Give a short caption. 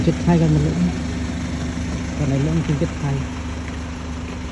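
A steady mechanical hum with one constant low tone, like an idling engine, under short bits of speech.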